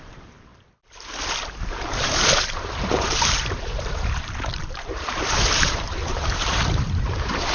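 Wind buffeting the microphone over the rush of a flowing creek, with a brighter rushing that swells about once a second. The sound drops away to near silence about a second in, then comes back loud.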